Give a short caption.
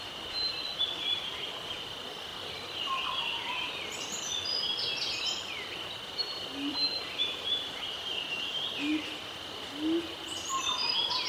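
Birdsong ambience: several birds chirping with quick falling whistles over a steady high hum.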